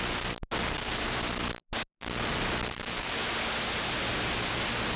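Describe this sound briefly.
Loud, even static hiss from an analog FPV video link's audio channel.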